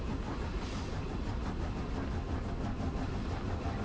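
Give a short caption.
Steam-hauled narrow-gauge train of Setesdalsbanen's locomotive No. 6 running along the line: a steady low rumble of wheels and carriages, broken by a few short hisses.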